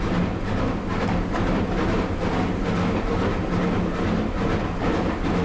Summerseat Railway Tunnel - Interior of Steam Train
Interior of an East Lancashire Railway Steam Train as it passes through a tunnel shortly after leaving Summerseat Station.
United Kingdom, European Union, 12 June 2010